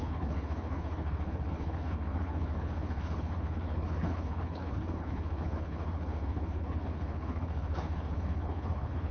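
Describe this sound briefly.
Wind buffeting the microphone in a steady low rumble, mixed with passing road traffic.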